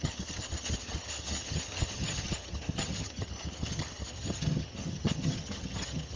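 Portable gas camping stove burning with a steady hiss and a flickering, crackling flame, over an irregular low rumble.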